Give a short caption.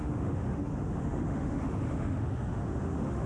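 2019 Kawasaki Ninja 400's parallel-twin engine, with an aftermarket full exhaust, running hard at track speed, its pitch rising and falling with the throttle and gears, under heavy wind rush on the microphone.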